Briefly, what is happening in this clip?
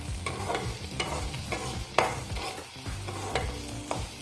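Chopped onion and capsicum frying in oil in a kadhai, with a steady sizzle. A spatula stirs them, scraping and knocking against the pan at irregular intervals.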